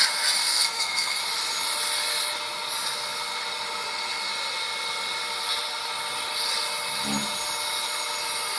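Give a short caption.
Dental surgical suction hissing steadily, with a few steady whistling tones and a couple of brief louder surges.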